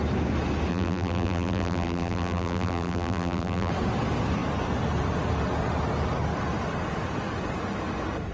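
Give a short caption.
Scania R440 truck's diesel engine idling steadily, heard from inside the cab.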